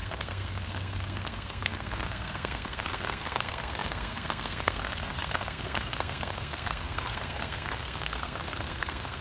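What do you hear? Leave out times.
Light rain falling steadily, a faint even hiss, with a few brief high chirps or ticks scattered through it.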